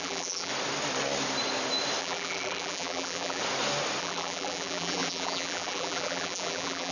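Many hummingbirds feeding together: a very high, thin buzzing whirr that comes and goes in bursts as birds dart in and out, with a few sharp chip notes.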